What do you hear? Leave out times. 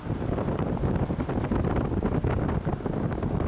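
Loud, steady wind buffeting the microphone of a camera riding in a moving vehicle, with the vehicle's running and road noise underneath and frequent short gusts.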